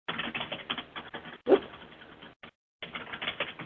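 Computer keyboard typing: quick runs of soft key clicks, broken by two short pauses.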